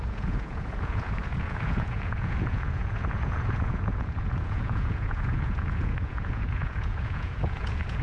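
Mountain-bike ride heard through an action camera: a steady wind rumble on the microphone, with tyre noise and many small rattles and clicks from riding over a rough track.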